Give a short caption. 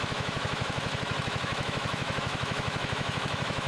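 8-horsepower single-cylinder gas engine running at a steady speed, driving a large fan.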